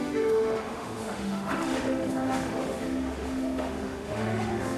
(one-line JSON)
{"title": "Levent metro station, a week of transit, monday morning - Levent metro station, a week of transit, thursday afternoon", "date": "2010-09-30 15:05:00", "description": "Isn diversity just repetition on different scales?", "latitude": "41.08", "longitude": "29.01", "altitude": "143", "timezone": "Europe/Istanbul"}